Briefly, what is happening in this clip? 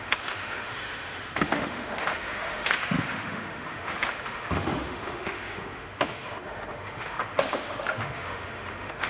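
Hockey skates scraping and carving on rink ice, with irregular sharp cracks of sticks striking pucks and pucks hitting the boards and net, ringing out in a hard-walled arena.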